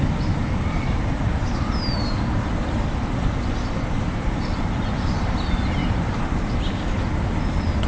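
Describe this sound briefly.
Street ambience: a steady low rumble of distant traffic with short bird chirps scattered through it, a few of them falling in pitch.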